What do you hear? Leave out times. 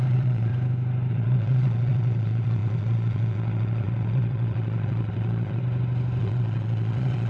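Heavy demolition machine's diesel engine running steadily at an even pitch, with a strong low hum.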